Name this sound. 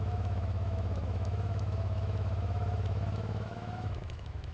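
motorcycle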